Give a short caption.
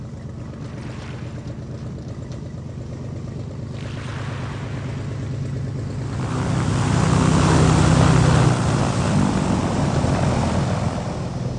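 A floatplane's engine running.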